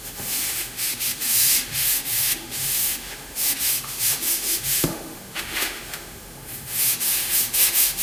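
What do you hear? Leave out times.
A cloth pad rubbed back and forth over the wooden and sheet lining of a glue-up frame, quick hissy strokes applying paste wax.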